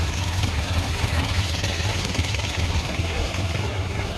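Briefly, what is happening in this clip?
Engine of a modified off-road 4x4 running steadily, a continuous low rumble.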